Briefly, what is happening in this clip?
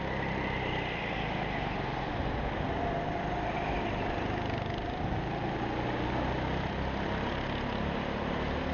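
Go-kart engine running hard on a lap, heard from on board the kart, its pitch rising and falling through the corners.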